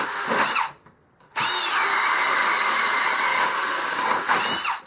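20-volt brushless cordless drills, a DeWalt Atomic and a Hart, boring speed bits through a pine 2x4. The motors whine as the bits cut through the wood without stalling. The drilling stops for about half a second, about a second in, then runs again for about three seconds, and the motor winds down each time the trigger is released.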